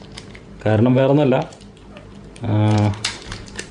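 A man speaking in two short phrases, with small clicks and rustles from hands handling a cylindrical lithium battery cell and its insulating wrap.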